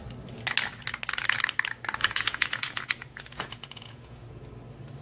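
Aerosol spray-paint can being shaken, its mixing ball rattling in a quick run of clicks that starts just under half a second in and stops about three and a half seconds in.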